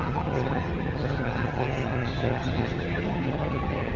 Silverstone Circuit, Towcester, UK - british motorcycle grand prix 2021 ... moto three ...
moto three qualifying two ... wellington straight ... olympus ls 14 integral mics ...
England, United Kingdom